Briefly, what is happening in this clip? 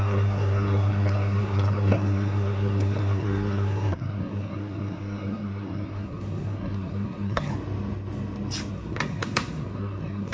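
A steady low hum with faint handling noise, stepping louder and quieter at several points.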